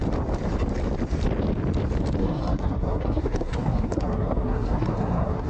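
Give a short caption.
Heavy wind buffeting on a GoPro Hero 9's microphone as a Pace RC295 mountain bike rolls fast down stony singletrack. Tyres run over gravel, and the bike gives frequent small clicks and rattles as it goes over the rocks.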